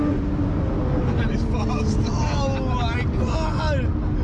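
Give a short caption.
Mid-engined supercar accelerating hard, heard from inside the cabin.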